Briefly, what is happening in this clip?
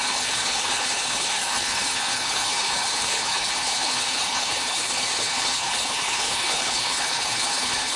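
Handheld heat gun running with a steady blowing whir, shrinking heat-shrink tubing over a swaged wire-rope cable end.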